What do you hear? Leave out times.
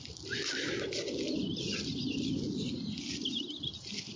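Irregular bursts of rustling and flapping over a low rumble of handling and movement.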